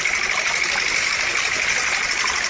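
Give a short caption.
A thin stream of water trickling and splashing steadily onto small plastic toy tractors, washing sand off them.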